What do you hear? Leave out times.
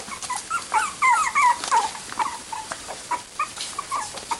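Pomeranian puppies whimpering: many short, high-pitched squeaks, each falling in pitch, coming faintly and almost without pause, with light clicks between.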